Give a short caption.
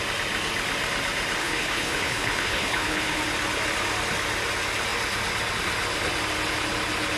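Vertical band sawmill running steadily, its blade sawing through a teak log fed past on the carriage: a loud, continuous mechanical hiss and drone.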